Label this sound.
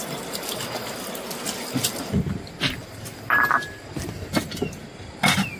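water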